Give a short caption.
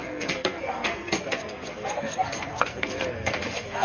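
Heavy fish-cutting knife chopping a pomfret on a wooden block: repeated sharp knocks as the blade cuts through the fins and strikes the wood, under a constant background of voices.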